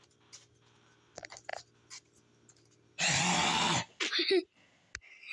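A man's harsh hacking, retching noise about two and a half seconds in, followed by short gagging sounds, imitating a pet bringing something up. A few faint scuffs and clicks come before it.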